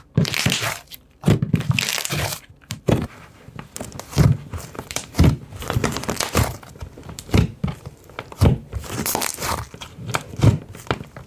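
Thick slime being squeezed by hand and pressed and poked down into a plastic jar, giving irregular crackles, clicks and small pops with short bursts of hiss.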